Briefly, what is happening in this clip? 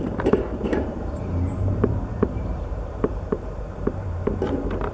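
Insects buzzing by a wooden nesting block.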